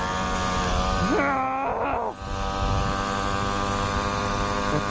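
Pocket bike's small engine held at full throttle, a steady high-revving drone with wind noise over it. A short voice cuts in about one and a half seconds in.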